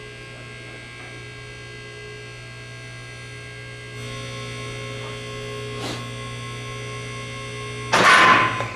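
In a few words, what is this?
car lift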